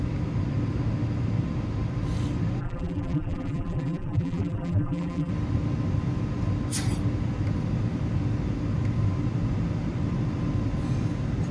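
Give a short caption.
Jet airliner's engines and airflow heard inside the cabin during the climb after takeoff: a steady deep drone with a constant hum.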